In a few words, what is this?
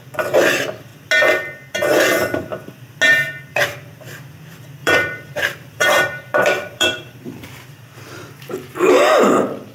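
spoon in pot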